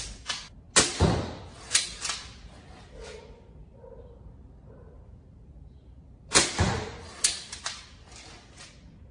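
A bow fitted with a self-loading arrow magazine shooting twice, about five and a half seconds apart. Each shot is a sharp snap, followed within about a second by a few lighter knocks. A few light clicks come before the first shot.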